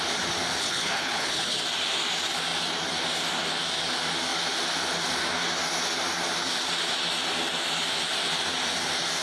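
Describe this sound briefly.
Twin Garrett TPE331 turboprop engines of a Beech B100 King Air running steadily, both propellers turning.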